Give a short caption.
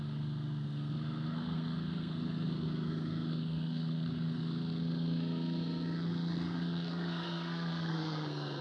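Spitfire's V12 piston engine running in flight with a steady, deep drone.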